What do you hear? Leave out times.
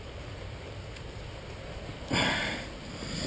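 A boulderer's breathing close to the camera.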